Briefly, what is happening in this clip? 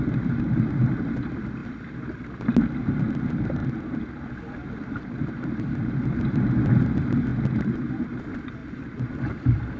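Farr 280 sportsboat under sail: water rushing along the hull and wind on the microphone, with a few sharp knocks.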